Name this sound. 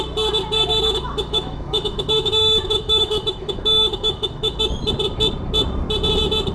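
scooter horn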